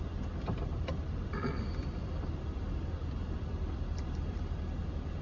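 Steady low rumble of an idling engine, with a few sharp clicks and metal taps as a ratchet is fitted to a wall-mounted torque tester.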